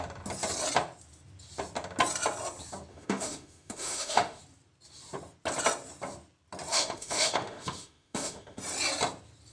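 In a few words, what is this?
spoon scraping pan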